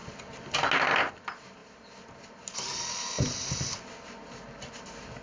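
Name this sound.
electric screwdriver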